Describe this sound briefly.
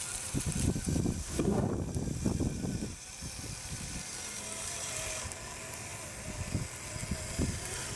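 SCX10 RC crawler on Evo Predator tracks climbing a dirt slope: a faint wavering electric motor and gear whine with rattling of the track units.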